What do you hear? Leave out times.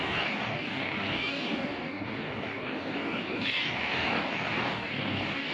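Railway ballast tamping machine at work: steady engine and hydraulic noise.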